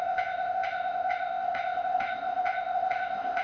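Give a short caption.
Level-crossing warning bell ringing in a steady rhythm while a Kintetsu train passes.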